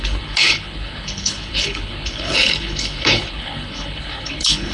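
Metal fork and spoon clinking and scraping against a plate of rice, with three sharp clinks: about half a second in, a little past three seconds, and near the end.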